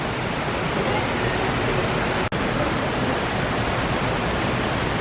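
Steady, even rushing noise with no speech; it drops out for an instant about two seconds in.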